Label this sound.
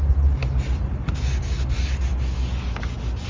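towel wiping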